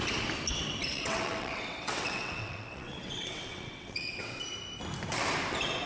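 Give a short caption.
Badminton doubles play in a large sports hall: sharp racket strikes on the shuttlecock and players' footfalls, with trainers squeaking in short high chirps on the wooden court floor, all echoing in the hall.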